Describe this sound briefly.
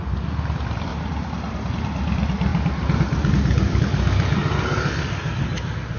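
A motor vehicle passing close by.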